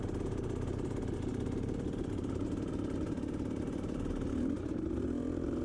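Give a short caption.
Dirt bike engine under load at low speed, its revs rising and falling as it crawls up a rocky climb.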